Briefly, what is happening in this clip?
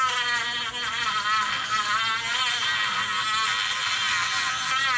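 Rotary tool with a small cut-off disc running at high speed and cutting along the plastic seam of an AC adapter case; its whine sags in pitch as the disc bites and recovers.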